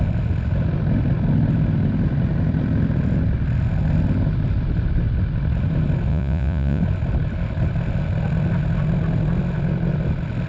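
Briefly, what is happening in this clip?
BMW S1000XR motorcycle's inline-four engine running steadily, with no clear revving up or down.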